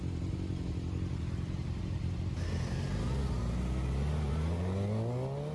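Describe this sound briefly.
Motorcycle engines idling at a stop.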